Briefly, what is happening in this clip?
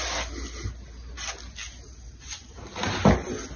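Several short hissing bursts from an insecticide sprayer's metal wand as it is sprayed into the cracks and seams of a wooden dresser drawer.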